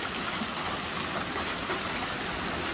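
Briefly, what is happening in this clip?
Heavy rain mixed with hail: a dense, steady hiss with many sharp clicks of hailstones striking.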